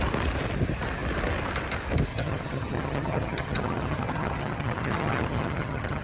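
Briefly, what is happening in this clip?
A 15-inch-gauge miniature steam locomotive and its train of coaches running past close by.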